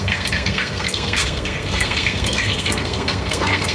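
Frozen spring rolls shallow-frying in a pan of oil: a steady sizzle with frequent sharp crackles and pops.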